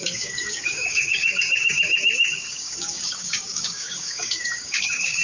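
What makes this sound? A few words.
animal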